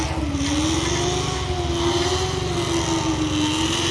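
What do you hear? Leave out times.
Junior dragster's single-cylinder engine running at a low, choppy idle.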